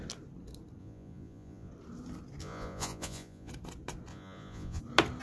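Trading cards in rigid plastic top loaders handled by hand: a few light clicks about two and a half seconds in, then a quick run of sharper plastic clicks and taps near the end.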